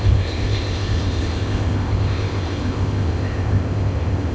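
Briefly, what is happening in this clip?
Low, steady rumble of a departing Caltrain diesel commuter train, slowly fading as it pulls away.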